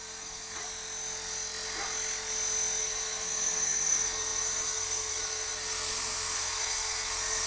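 Esky Honeybee Belt CP electric RC helicopter hovering: a steady high whine from the electric motor and drivetrain over the whir of the rotor blades, growing a little louder over the first few seconds.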